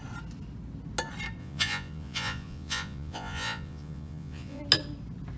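Spoon scraping and tapping cooked oatmeal out of a saucepan into a ceramic bowl: a run of short scrapes and clinks roughly every half second, with a sharper clink about four and a half seconds in.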